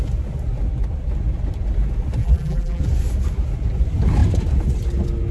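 Jeep Wrangler JK crawling slowly along a dirt trail: a steady low rumble of engine and drivetrain.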